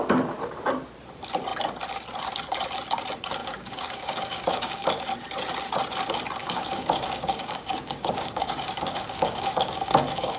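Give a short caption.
A spoon stirring baking soda and water in a plastic cup.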